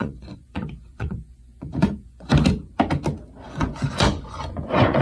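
Hoover WindTunnel vacuum cleaner parts being handled and fitted together: a string of knocks and clicks, with the sharpest snap about two-thirds of the way through and a brief rattle near the end.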